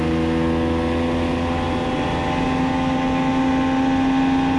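70 hp outboard motor running at cruising speed, pushing the small boat along under way. It is a steady engine note whose pitch creeps slightly upward.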